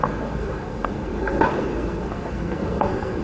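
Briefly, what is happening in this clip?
Tennis ball struck back and forth in a rally on outdoor hard courts.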